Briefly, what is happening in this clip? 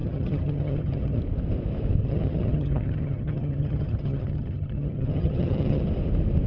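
Mountain bike descending a gravel track.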